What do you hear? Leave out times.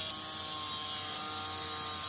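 Footsteps crunching and scraping over loose broken stone and gravel. The sound of the passing train cuts off abruptly a moment in, and a faint whine that slowly wavers in pitch runs underneath.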